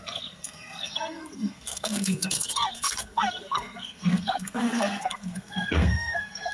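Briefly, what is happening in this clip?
Grey francolins in a pen giving soft, scattered calls, including a few short drawn-out notes, among sharp clicks and rustles from the birds moving about.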